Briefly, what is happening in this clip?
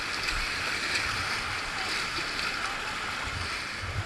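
Whitewater river rushing steadily around a kayak.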